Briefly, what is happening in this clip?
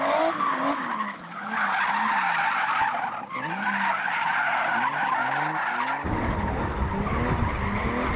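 Turbocharged BMW E46 325 with an M50B25 2.5-litre straight-six, revving up and down over and over as the car drifts, with the tyres skidding and squealing.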